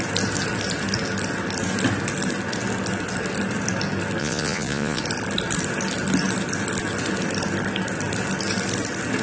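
Samosas frying in hot oil in a pan: a steady sizzle with dense fine crackling, over a low steady hum, with a couple of light knocks as tongs lift pieces out.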